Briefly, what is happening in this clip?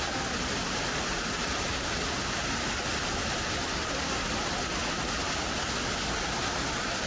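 Shiraito Falls, a wide, low curtain of many thin streams of spring water falling over a rock wall into the pool below, splashing in a steady, unbroken rush.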